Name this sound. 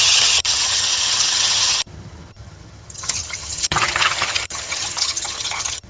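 frying pan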